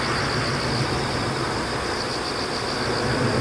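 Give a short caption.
Distant roar of a climbing Boeing 777-200ER's jet engines, steady and low, with insects chirring in a fast pulsing high trill over it.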